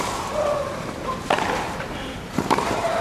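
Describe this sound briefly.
Tennis ball struck back and forth in a rally on a grass court.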